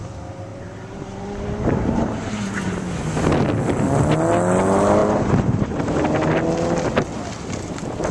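A sports car's engine at autocross pace: it revs up and eases off several times, rising in pitch on each pull. It is loudest about halfway through as the car passes close.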